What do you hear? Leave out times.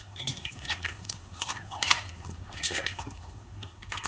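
A French bulldog puppy lapping and splashing in a bowl of water, with its face pushed into the bowl.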